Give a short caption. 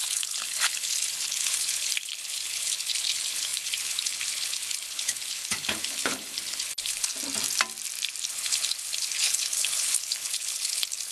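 Salmon steaks frying in hot olive oil and butter in a pan: a steady, dense crackling sizzle.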